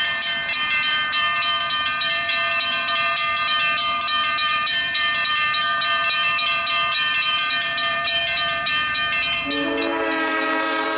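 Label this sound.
crossing bell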